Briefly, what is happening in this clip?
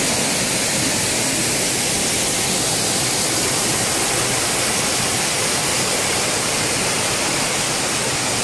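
River water rushing over rocks, a steady even hiss.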